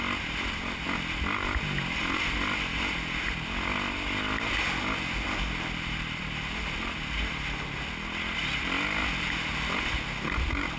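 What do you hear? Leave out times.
Dirt bike engine running under the rider, heard from a camera on the bike.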